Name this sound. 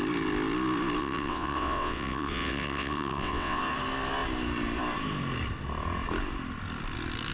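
dirt bike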